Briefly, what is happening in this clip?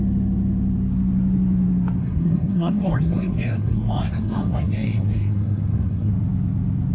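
Third-generation Chevrolet Camaro's engine catching as it is started.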